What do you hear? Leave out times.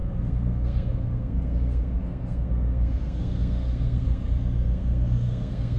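Ship's machinery running: a steady low drone.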